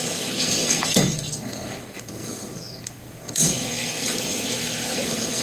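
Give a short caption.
KitchenAid dishwasher's pump running with water sloshing, a steady low hum.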